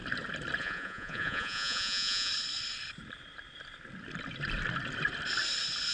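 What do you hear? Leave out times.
A diver's scuba regulator heard underwater.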